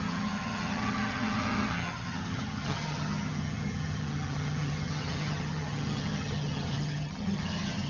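UAZ Bukhanka van's engine revving hard under load as the van churns through deep mud with its wheels spinning. The revs sag about two seconds in, hold steady, then dip and climb again near the end.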